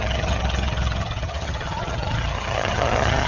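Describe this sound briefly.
Mahindra jeep's engine running at idle in gear with no throttle while the jeep creeps forward up a dirt slope.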